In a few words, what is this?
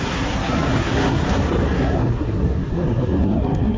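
vehicle engine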